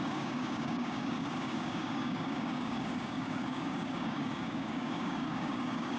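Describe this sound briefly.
Small helicopter running steadily on the ground after landing: a constant engine and rotor sound with a thin, steady high whine over it.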